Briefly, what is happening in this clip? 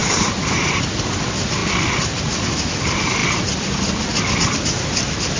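Domestic calico cat purring faintly close to the microphone, the purr swelling and fading in a slow even rhythm with her breathing, with light rustling over it.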